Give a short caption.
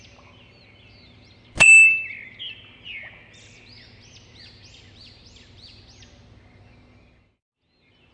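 Small birds chirping in quick, repeated bouts with short pauses between them.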